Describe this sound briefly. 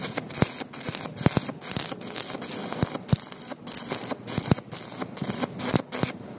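Stick (shielded metal arc) welding: the electrode's arc crackling and spitting as a root weld is run into a joint of rusty square steel tubing. The crackle stops for a moment a few times.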